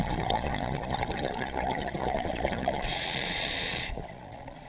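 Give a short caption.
Scuba diver breathing through a regulator underwater.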